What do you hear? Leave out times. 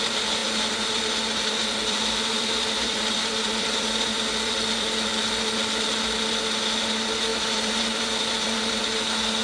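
Magic Bullet personal blender switching on and running at speed, chopping a frozen banana, spinach and kiwi in milk.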